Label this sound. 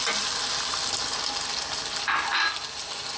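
frying pan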